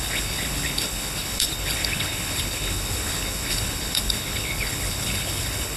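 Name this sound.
pocket knife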